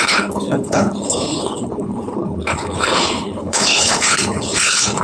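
A metal spoon scraping and clinking against a metal kadai, with several short scrapes and a few sharp clicks, as the last fried cashew pieces are scooped out of the ghee.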